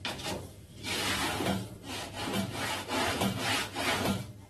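A long straightedge rubbed back and forth across a wooden board: a run of short rasping scrapes, about two a second, starting about a second in.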